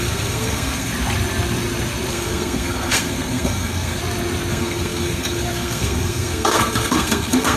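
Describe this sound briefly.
Chicken and vegetables frying in a pan, a low steady sizzle.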